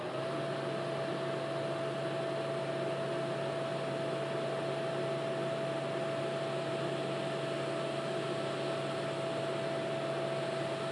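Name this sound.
engine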